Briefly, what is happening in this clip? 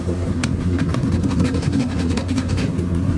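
Patties sizzling as they fry on a flat metal griddle, with a metal spatula scraping and clinking against the plate, over a steady low hum.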